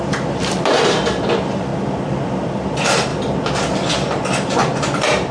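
Kitchen things being handled: a few sharp knocks and clatters, the loudest about half a second in, over a steady low hum.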